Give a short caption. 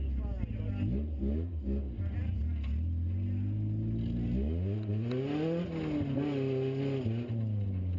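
Honda Civic demo-cross car's small four-cylinder engine heard from inside its stripped cabin, running with a steady low drone and revving up and back down several times as the car moves off.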